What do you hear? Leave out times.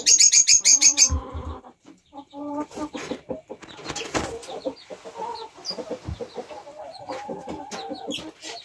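Budgerigars chattering and warbling, with hens clucking at intervals underneath.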